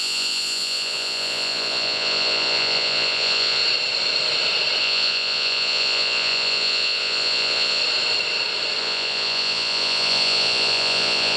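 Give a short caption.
The twin turbofan engines of an F-15DJ Eagle run at low power on the ground, giving a loud, steady whine of several high tones over a hiss.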